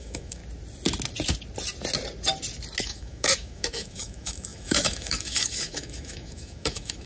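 Diagonal cutters snipping the ends off the plastic Christmas tree clips that hold a small fan to its metal platform: a series of separate small clicks and snaps, the sharpest about four and a half seconds in.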